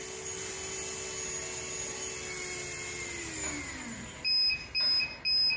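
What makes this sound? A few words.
gear motor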